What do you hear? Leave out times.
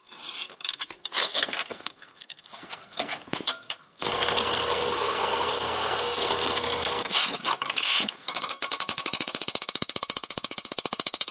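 Hand hammer striking steel rivets over an anvil, peening the rivet tails to set 3/16-inch round-head rivets through a 14-gauge sheet-steel shovel blade. Single strikes alternate with runs of rapid, light taps.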